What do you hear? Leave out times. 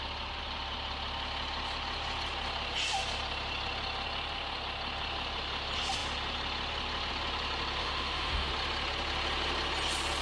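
HIMARS launcher truck's diesel engine idling steadily.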